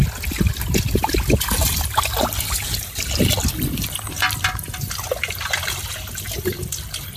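Muddy, shallow water sloshing and splashing irregularly as men wade waist-deep and grope through it by hand for fish.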